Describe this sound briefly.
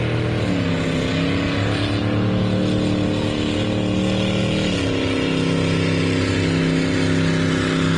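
Big-block Chevy V8 in a modified Massey 55 pulling tractor running hard under load as it drags a weight-transfer sled.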